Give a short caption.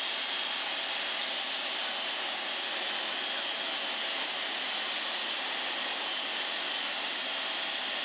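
Boeing 777-300ER's GE90-115B turbofan engines running as the airliner taxis slowly: a steady jet rush with a thin, high steady whine over it.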